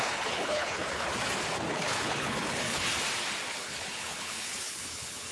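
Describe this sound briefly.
Concrete retaining wall of an excavation collapsing.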